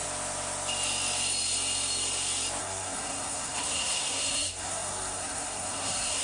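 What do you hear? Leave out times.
A 3/4 HP 8-inch bench buffer runs steadily with a constant motor hum while an aluminium part is pressed against its spinning abrasive wheel in about five short passes. Each pass adds a high, rasping whine of metal being sanded smooth.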